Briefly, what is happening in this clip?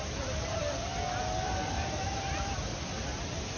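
Water rushing out of a dam's open spillway gates: a loud, steady, unbroken roar of falling water, with a crowd's voices calling out faintly over it.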